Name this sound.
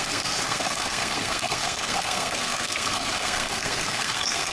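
stream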